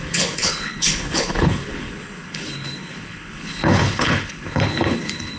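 A few sharp knocks and thuds of handling on a wooden desk as a coiled power cable is picked up, with light clicks early on and the loudest thud about four seconds in.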